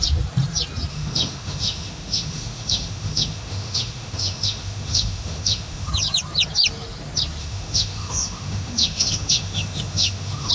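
Young chicks peeping: a steady run of short, high, falling peeps, about two a second, with a quicker flurry of peeps about halfway through.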